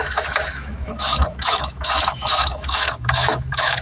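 Hand socket ratchet wrench cranked back and forth in quick even strokes, about two a second, each stroke a run of pawl clicks as it tightens the bolts clamping a fiber-optic blowing Y block shut.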